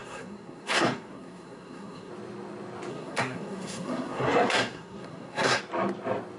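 Sharp plastic clicks and knocks of a Black & Decker 40V MAX lithium-ion battery pack being pushed into and worked into the spring-loaded battery compartment of an LSWV36 sweeper/vac, the springs pushing it back against the latch. About half a dozen clacks come at irregular intervals, the loudest about a second and a half, four and a half and five and a half seconds in.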